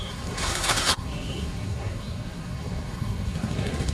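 Street traffic: a steady low rumble of passing vehicle engines, an auto-rickshaw and a motorcycle among them, with faint voices in the background. A short loud hiss comes about half a second in.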